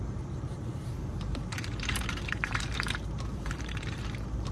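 A duck dabbling its bill in a plastic cup of water: quick clicks and wet slurps in short runs, busiest about two to three seconds in, over a steady low car-cabin rumble.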